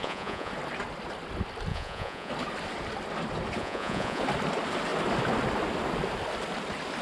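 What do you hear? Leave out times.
Sea waves washing and splashing over shoreline rocks, with gusts of wind buffeting the microphone in low rumbles.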